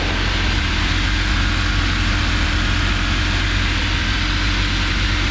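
Steady drone of a Robin DR400's piston engine and propeller heard from inside the cockpit in flight, with airflow noise over the cabin.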